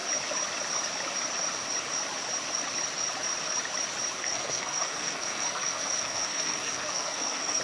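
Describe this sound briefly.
Rainforest animal chorus: a continuous high-pitched, finely pulsing trill runs over a steady hiss of other calling creatures.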